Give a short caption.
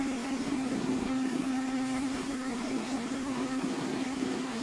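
Aerosol can of primer sprayed in a few short hissing bursts.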